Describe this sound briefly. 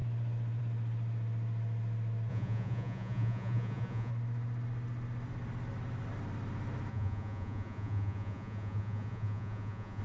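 Truck engine running steadily as the truck drives, heard from inside the cab.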